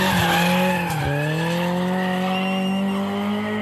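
Rally car engine held at high revs, dipping briefly about a second in, then climbing slowly again as it pulls, with tyres squealing.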